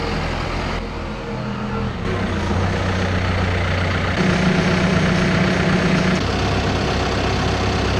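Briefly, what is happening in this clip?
John Deere 5085M tractor's diesel engine idling steadily.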